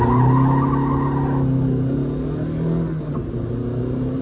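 Car engine running at a fairly steady pitch, with a harsher, higher noise over the first second and a half that then fades.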